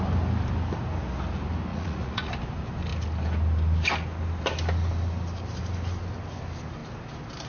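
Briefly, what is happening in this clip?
Scattered metallic clanks, knocks and scrapes as the Yamaha YFZ450's engine is worked free and lifted out of the quad's steel frame.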